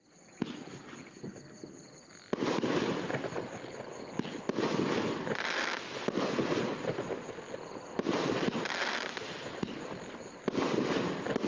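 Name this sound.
firework cake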